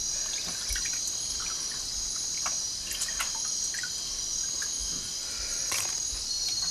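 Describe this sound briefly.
Night insects chirring in a steady, high-pitched drone.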